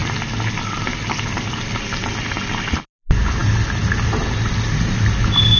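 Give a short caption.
Oil sizzling and bubbling around a poddo luchi deep-frying on low heat in a karahi, with a few light clicks from a wire strainer and spatula.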